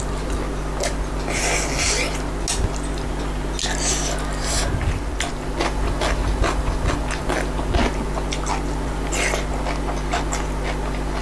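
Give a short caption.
A person chewing and biting food close to the microphone, with scattered sharp clicks and occasional crunches, over a steady low hum.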